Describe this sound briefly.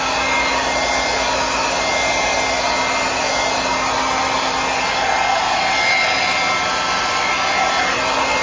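Small handheld hair dryer running steadily: a constant rush of air with a thin high whine, blowing wet fluid acrylic paint across a canvas in a Dutch pour.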